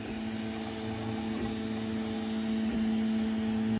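Original Prusa 3D printer running: a steady, pitched motor whine with a few light clicks, cutting off suddenly at the end.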